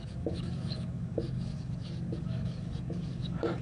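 Marker pen writing on a whiteboard: faint scratches and a few light taps of the tip against the board, over a steady low room hum.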